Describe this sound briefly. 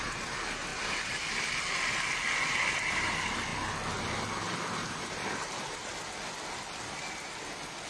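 Steady rain falling, an even hiss.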